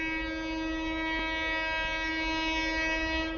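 Indian Railways locomotive horn sounding one long, steady multi-tone blast from an approaching train, cutting off just before the end.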